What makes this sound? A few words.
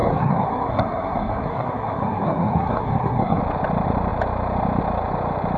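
sawmill engine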